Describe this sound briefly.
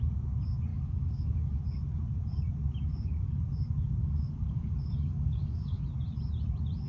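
Insects outdoors.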